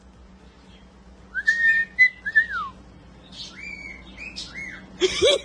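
Cockatiel whistling: a few clear notes that rise and fall, a pause, then shorter chirpy whistles, and a louder rapid warbling burst near the end.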